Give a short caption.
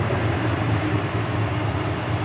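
Diesel engine of a Komatsu PC120-5 hydraulic excavator running steadily as it digs and loads, with a few sharp knocks.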